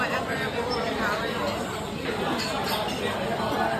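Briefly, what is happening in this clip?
Indistinct chatter of many diners talking at once in a busy restaurant dining room, a steady babble of conversation with no single voice standing out.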